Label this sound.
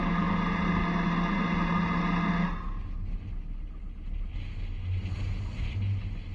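bow thruster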